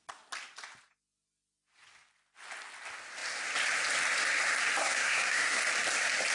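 Audience applauding, starting about two and a half seconds in and quickly building to steady clapping.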